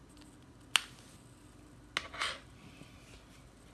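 HDMI cable plug pushed into the HDMI port of an aluminium USB-C hub, giving two sharp clicks, one about a second in and one just past two seconds, the second followed by a short scrape.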